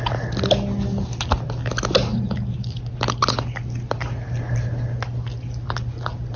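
White-faced capuchin monkey crunching and chewing a dry monkey biscuit: scattered short crackles, the loudest about three seconds in, over a faint steady low hum.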